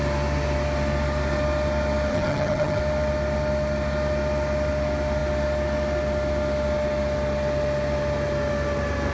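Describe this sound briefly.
Tennant Green Machines 636 HS compact street sweeper running with a steady low engine drone.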